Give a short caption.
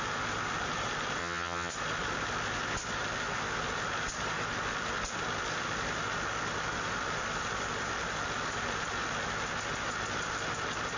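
Home-made Van de Graaff generator running, its salvaged ice-machine motor driving the rubber belt with a steady mechanical noise.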